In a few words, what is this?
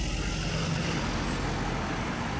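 bus engine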